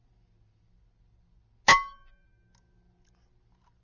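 A single shot from an AGT Vulcan 3 .22 PCP air rifle with a 700 mm barrel: one sharp report about two seconds in, followed by a brief ring.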